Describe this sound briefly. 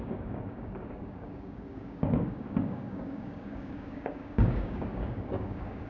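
Aerial fireworks shells bursting at a distance: a string of irregular booms and cracks, some in quick clusters, each trailing off in a short echo. A steady low hum runs underneath.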